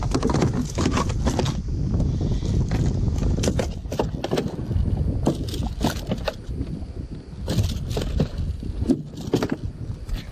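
Irregular clicks, knocks and rattles of gear being handled on a plastic fishing kayak's deck, over a steady low rumble of wind on the microphone.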